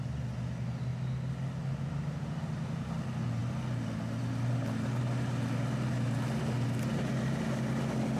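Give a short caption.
Nissan Patrol 4x4 engine running steadily and growing louder as the vehicle drives toward the listener on a muddy track.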